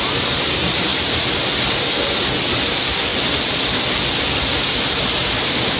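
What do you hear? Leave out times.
Waterfall pouring from a rock ledge onto rocks and into a shallow pool: a steady, unbroken rush of falling water.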